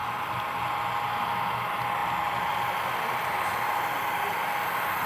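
HO-scale Santa Fe F7 model diesel locomotives passing close, a steady rushing sound of the locomotives' sound-decoder diesel engine sound and wheels rolling on the rails, growing slightly louder as the train nears.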